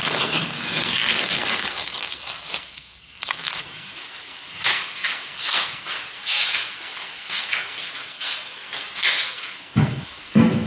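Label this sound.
painter's tape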